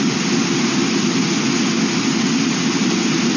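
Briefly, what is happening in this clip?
Brooks Falls' water rushing steadily over the falls, an unbroken wash of noise.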